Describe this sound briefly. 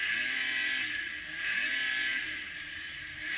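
Polaris Pro X 600 snowmobile's two-stroke twin engine revving up and down in repeated bursts while riding through snow drifts, under a steady high hiss.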